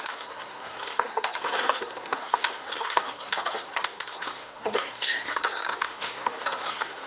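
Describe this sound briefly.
Ladder rattling and clanking while it is carried, with footsteps crunching on leaves and gravel.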